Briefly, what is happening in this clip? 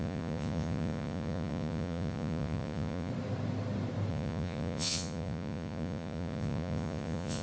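A steady low hum with a faint even tone runs throughout.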